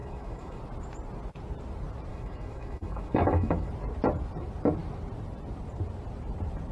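Handling knocks on a glass tabletop as a spinning reel on a rod and a wire basket are set down: one sharp clatter about halfway through, then two lighter knocks about half a second apart.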